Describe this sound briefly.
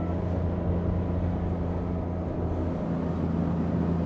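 Suzuki 50 hp outboard motor running steadily under way at a constant pitch, over the rush of water and wind.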